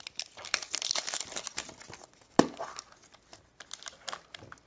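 Wrapper of a surprise egg being crinkled and torn open by hand, a dense irregular crackling, with one sharp snap about two and a half seconds in.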